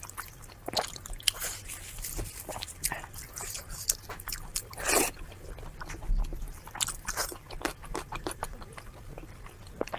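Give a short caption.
Close-miked eating of roasted meat: steady chewing and biting with crackling crunches.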